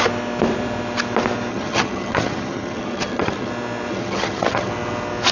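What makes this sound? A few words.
footsteps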